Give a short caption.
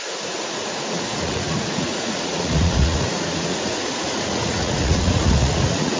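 Steady rushing of a waterfall.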